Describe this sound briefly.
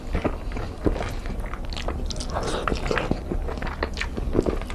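Close-miked chewing of rice and fried tilapia eaten by hand: irregular wet clicks and mouth sounds with occasional crunches, going on throughout.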